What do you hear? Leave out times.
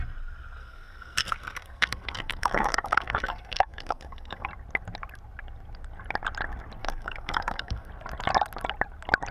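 Spring water heard underwater.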